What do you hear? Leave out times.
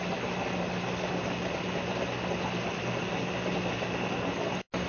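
Aquarium pumps humming steadily with water bubbling and trickling in the tanks.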